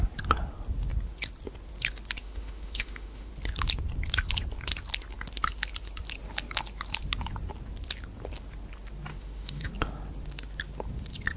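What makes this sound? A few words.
clicks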